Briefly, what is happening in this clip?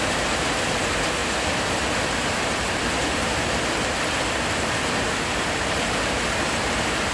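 Loud, heavy rain falling steadily: a dense, even hiss of drops with no letup.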